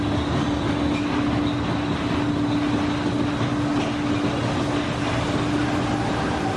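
Big Thunder Mountain mine-train roller coaster rumbling along its track, a loud steady noise with a steady hum that stops near the end.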